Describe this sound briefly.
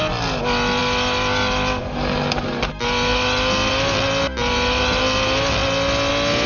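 Racing car engine at high revs, its pitch climbing slowly under full throttle.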